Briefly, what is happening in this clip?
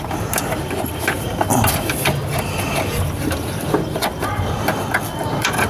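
Irregular clicks, taps and knocks of hands working a new accelerator cable into place among the metal parts of a Maruti 800's engine bay, with a few sharper knocks standing out, over a faint steady low hum.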